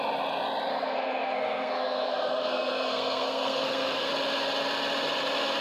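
Radio-controlled Liebherr R 970 model excavator working, with a steady mechanical whir from its drive that rises and falls in pitch about one to two seconds in as the boom lifts a bucket of mud.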